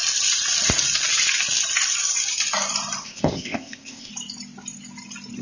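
Chicken breast frying in hot oil in a frying pan: a loud sizzling hiss that fades about two and a half seconds in. A short utensil knock comes about half a second in and another near the middle, and a low steady hum is left underneath once the sizzle drops.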